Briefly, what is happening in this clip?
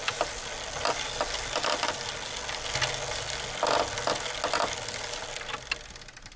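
Bicycle on the move: rapid mechanical ticking and rattling from the bike.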